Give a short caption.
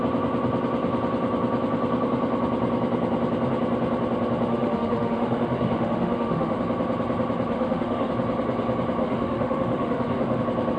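A machine running steadily, a constant drone with a few fixed tones over a fast, even buzzing rattle that does not change.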